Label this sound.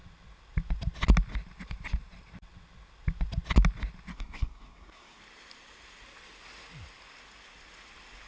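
river water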